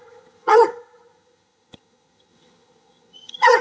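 Mountain cur barking treed at a raccoon up the tree. Three short barks: two close together at the start, then a pause of about three seconds and one more near the end.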